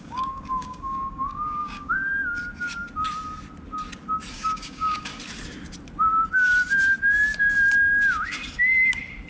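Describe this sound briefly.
A person whistling a tune, the notes stepping up and down in short phrases, over scattered light clicks and knocks of handling tools and parts.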